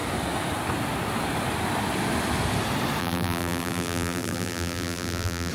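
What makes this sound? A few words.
rushing noise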